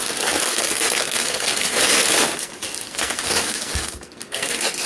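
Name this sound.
plastic bag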